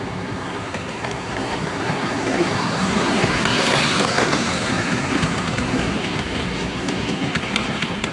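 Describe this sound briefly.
Model train running on a layout: the electric motor of a Lima Class 31 model diesel locomotive hums while its wheels click over the rail joints.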